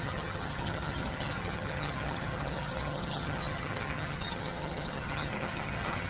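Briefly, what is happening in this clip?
Heavy-equipment diesel engine running steadily at an even pitch, with a few light clicks and knocks over it.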